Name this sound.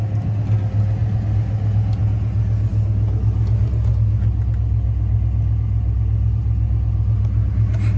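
car engine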